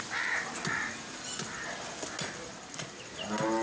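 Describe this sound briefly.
An iron digging bar knocks into hard soil several times.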